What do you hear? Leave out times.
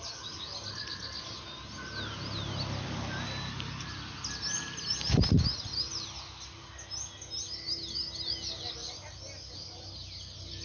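Many small songbirds chirping and singing at once, with rapid high twitters and trills overlapping throughout. Several sharp knocks cut through.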